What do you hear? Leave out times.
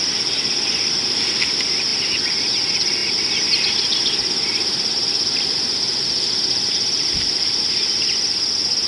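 Steady high-pitched insect drone, with short bird chirps here and there, over low steady background noise.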